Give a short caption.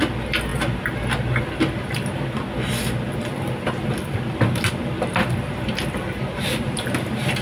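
Someone eating roast duck and rice: soft chewing.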